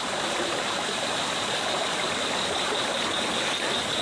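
Shallow river running over rocks: a steady rush of flowing water, growing slightly louder.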